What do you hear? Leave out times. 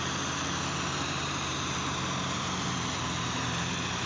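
Kubota tractors' diesel engines running steadily as they churn a flooded rice paddy.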